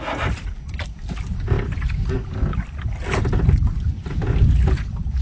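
Low, steady rumble of wind and water around a small boat at sea, with scattered light knocks.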